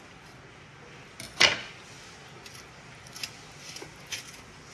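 A table knife clinks once, sharply, against a ceramic plate while cutting soft halwa, followed by a few faint clicks of handling.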